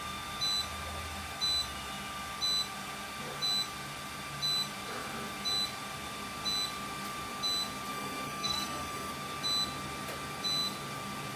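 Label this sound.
laser unit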